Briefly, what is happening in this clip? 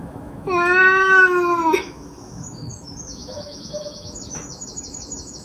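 Domestic tabby cat growling in long, drawn-out moaning yowls.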